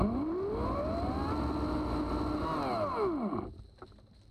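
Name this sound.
chainsaw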